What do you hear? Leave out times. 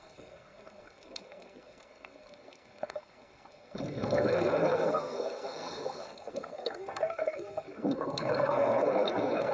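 Scuba diver breathing through a regulator underwater.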